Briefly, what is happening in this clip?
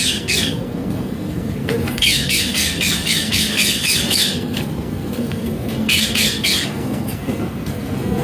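A caged parakeet screeching in four runs of rapid, repeated shrill squawks.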